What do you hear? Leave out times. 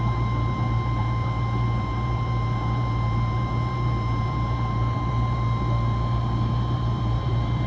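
Steady low electrical hum under an even hiss, with a few thin, steady high-pitched whines and no change throughout.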